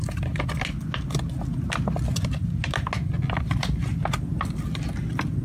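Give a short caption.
Irregular sharp clicks and knocks as a plastic water bottle is handled and tipped against a woven bamboo fish basket, heard over a low steady hum.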